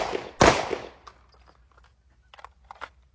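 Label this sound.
gunshots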